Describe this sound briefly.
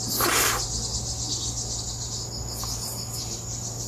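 Crickets trilling steadily in a high, pulsing chorus.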